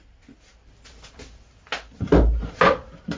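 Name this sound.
knocking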